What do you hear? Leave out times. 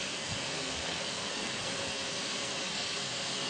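Furka HG 3/4 steam locomotives hissing steam: a steady hiss.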